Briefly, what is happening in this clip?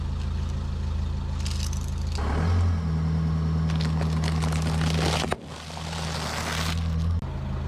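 Car engine idling steadily close to the front tyre, its hum shifting at several cuts.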